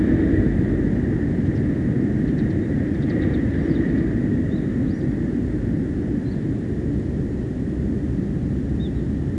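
Steady low outdoor rumble, like distant traffic, with a few faint short high chirps scattered through the middle and near the end.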